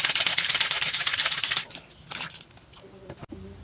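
Small plastic bottle of water holding chunks of wet, marker-coloured paper being shaken hard: a rapid, even run of sloshing rattles that stops a little under two seconds in.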